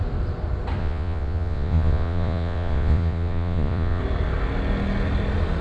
Traffic Sound, Traveling by train
Binaural recordings
Sony PCM D50 + Soundman OKM II